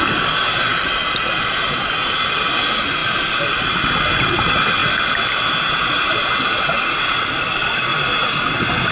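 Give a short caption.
Muffled underwater sound heard through a GoPro's waterproof housing, with the diver's own scuba regulator breathing.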